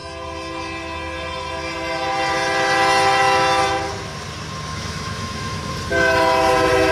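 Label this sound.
train horn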